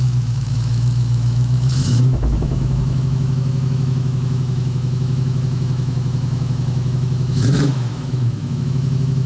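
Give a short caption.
A 1987 Jeep Grand Wagoneer's built 360 V8 idling steadily through a Magnaflow dual-in, single-out muffler and a 3-inch tailpipe, blipped several times in quick revs that rise and drop straight back to idle.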